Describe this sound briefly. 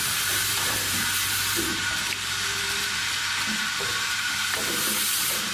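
Automated O-ring assembly machine running: a steady low hum under a constant hiss of air, with irregular light clicks and knocks from the mechanism. Louder stretches of hiss come and go.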